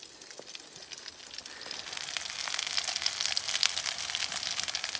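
Sausages sizzling faintly in a frying pan, a soft crackle with fine spitting ticks that fades in from about two seconds in.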